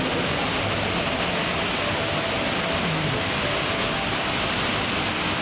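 Steady rushing of a tall indoor waterfall, water cascading in a continuous sheet down a multi-storey wall, with faint voices under it.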